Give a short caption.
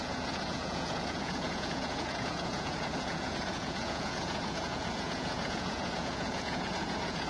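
Tractor engine running steadily under load while its front-mounted reaper's reciprocating cutter bar cuts standing wheat, the two blending into one continuous mechanical din.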